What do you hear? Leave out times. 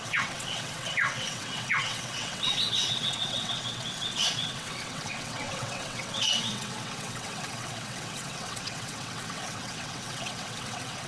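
Steady trickle of river water at the bank, with songbirds calling over it.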